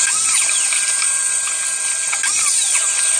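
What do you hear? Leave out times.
Ryobi sliding miter saw running with a steady high-pitched hiss as it cuts through a stack of plywood strips.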